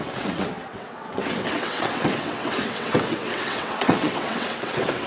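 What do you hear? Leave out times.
Hand-cranked cardboard automata running: the crank and cam mechanism rattling and scraping as it turns, with a few sharper clicks.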